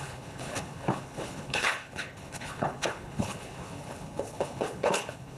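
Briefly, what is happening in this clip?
Mochi being rolled and patted in powdered starch in a metal tray.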